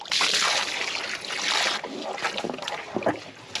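Water gushing at full flow from an open-ended PVC pipe fed by a garden hose, jetting sand out of a clogged culvert pipe. A hissing spray comes in about a third of a second in and is loudest for the first couple of seconds. After that it carries on with splashing and sloshing in the muddy water.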